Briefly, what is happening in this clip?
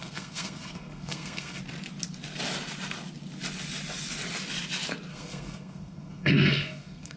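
Paper napkin rustling and crinkling as it is wiped and crumpled.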